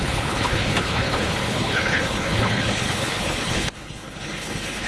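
Roadside street noise: a vehicle engine running steadily, with voices in the background. The noise drops suddenly about three and a half seconds in and goes on more quietly.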